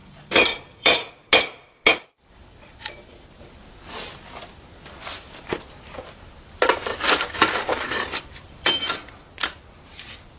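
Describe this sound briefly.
Sharp metal-on-metal strikes and clinks with a brief ring.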